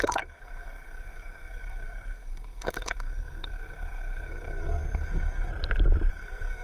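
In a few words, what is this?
boat motor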